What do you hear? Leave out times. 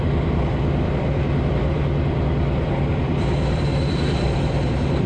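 Light Pro pulling tractor's engine idling at the line.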